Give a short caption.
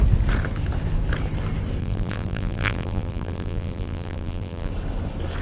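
A steady high-pitched insect chorus in woodland.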